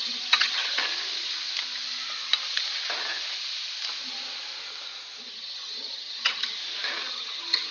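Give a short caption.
Potato wedges sizzling in hot oil in a wok, with a perforated metal skimmer scraping and clinking against the pan now and then as the potatoes are scooped out to drain.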